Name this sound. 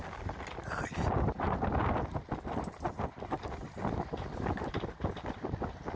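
dog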